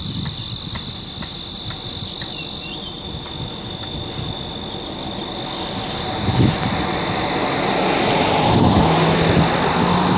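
Wind buffeting the microphone under a steady high-pitched insect drone; from about six and a half seconds in, a vehicle on the highway approaches and grows steadily louder.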